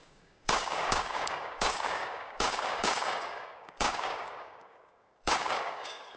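A Bul Armory Axe 9mm Glock-pattern pistol fired seven times at an uneven pace, each shot followed by a long echoing tail.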